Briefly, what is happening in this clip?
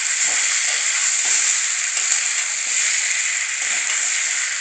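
Chicken and potato curry sizzling in a steel kadai over a gas flame: a steady frying hiss. A metal spatula scrapes and knocks against the pan now and then as the curry is stirred.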